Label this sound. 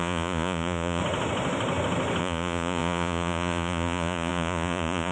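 combine harvester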